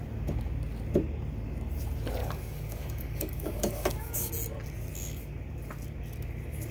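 Scattered small clicks and taps of a windshield wiper blade being handled and worked against its wiper arm while it is being taken off. A steady low hum runs underneath.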